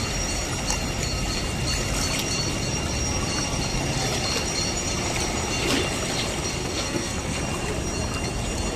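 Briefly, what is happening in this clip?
The Ganges flowing fast past the riverbank, a steady even rush of water.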